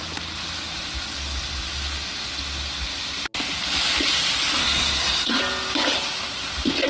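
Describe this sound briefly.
Minced meat sizzling in a hot metal wok as a metal spatula stirs it.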